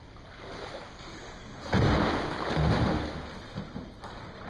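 Floodwater splashing and sloshing: a sudden burst of splashing about two seconds in that dies away over the next two seconds.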